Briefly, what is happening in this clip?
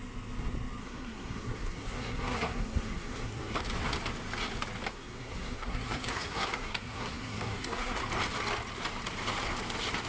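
Caterpillar 325B excavator's diesel engine running steadily while its demolition grab crunches and splinters roof timbers and tiles.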